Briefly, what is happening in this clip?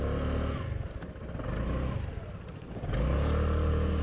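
250cc maxi-scooter engine accelerating as the scooter pulls away from the kerb.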